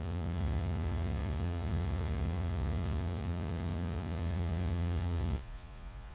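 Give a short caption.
Bobcat E26 compact excavator's engine running steadily.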